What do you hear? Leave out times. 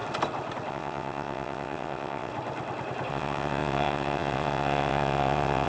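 Motorcycle engine picked up by a microphone under the seat: running under way.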